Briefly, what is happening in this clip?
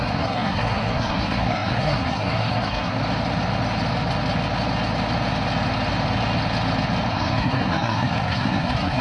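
Heavy diesel engine of farm machinery running steadily at a constant speed, with no revving or change in pitch.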